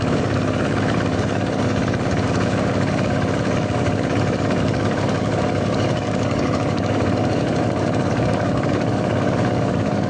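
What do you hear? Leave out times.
Single-cylinder diesel engine of a two-wheel hand tractor running steadily under load as it tows a puddling sled through flooded rice-paddy mud.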